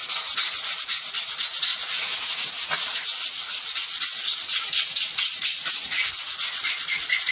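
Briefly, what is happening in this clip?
Hand sanding of dried filler on a wall with folded 240-grade aluminium oxide abrasive paper, rubbing the repaired hairline crack smooth ready for painting.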